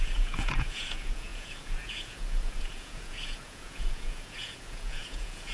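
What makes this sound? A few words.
footsteps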